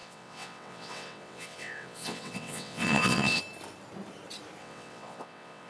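Bronze ingot lifted off a stack, knocking against the ingots beneath it with a short metallic clang that rings for about half a second, about three seconds in.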